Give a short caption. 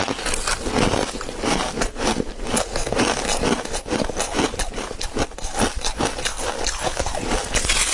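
Close-miked chewing and crunching of soft freezer frost: a dense, irregular run of crisp crackles, with frost being scraped up from the freezer by hand.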